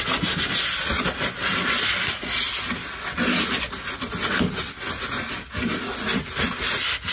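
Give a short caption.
Shop cloth rubbing and wiping along a metal bar held in a lathe chuck, an uneven scrubbing sound that comes and goes with the strokes.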